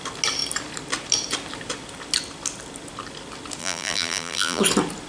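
Close-up chewing and mouth sounds of someone eating, with scattered clicks of a metal fork against a plate as salad is picked up; the sharpest click comes right at the start. A short low voiced sound comes just before five seconds.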